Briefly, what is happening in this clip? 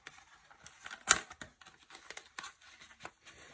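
Paper packaging being handled: scattered soft rustles and small clicks.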